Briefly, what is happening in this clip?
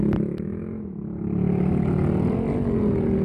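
Motor vehicle engines passing on a road.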